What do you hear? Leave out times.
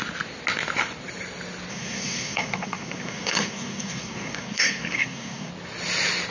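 Small plastic toys being handled: scattered clicks and knocks.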